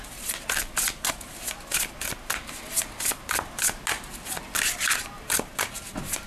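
A deck of tarot cards being shuffled by hand: a quiet, irregular run of soft card clicks and flicks, several a second.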